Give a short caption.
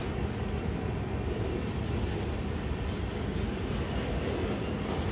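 Freight train of lumber-loaded centerbeam flatcars rolling past at close range: steady rolling noise of steel wheels on rail.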